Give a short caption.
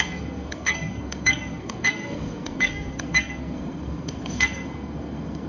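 A dash cam's key beeps: about twenty short, identical beeps at irregular intervals as its menu buttons are pressed one after another.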